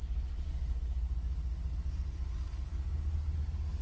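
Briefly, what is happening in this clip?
CSX freight train's lead locomotive, a GE ES44AH, sounding its air horn for the grade crossing.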